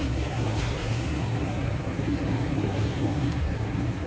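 Steady low outdoor background rumble, even throughout with no distinct events.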